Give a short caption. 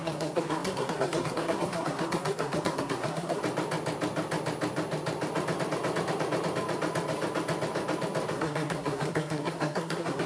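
CNY E900 computerized embroidery machine stitching a design: the needle running at a fast, even rate while the embroidery unit moves the hoop, a steady mechanical whir and chatter.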